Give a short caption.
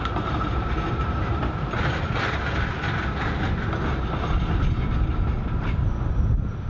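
Melbourne articulated electric tram running along street track and pulling away.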